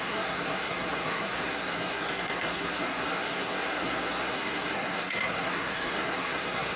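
A few small metallic clicks from parts of a Remington Model 12 pump-action .22 rifle's action being moved by hand, the loudest about five seconds in, over a steady background hiss.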